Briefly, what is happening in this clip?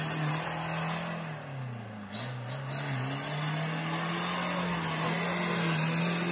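Off-road 4x4's engine revving hard as it drives through deep mud.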